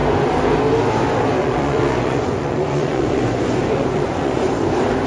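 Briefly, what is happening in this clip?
A pack of dirt late model race cars racing around a dirt oval, their V8 engines making a dense, steady engine noise that swells and fades a little as the cars pass.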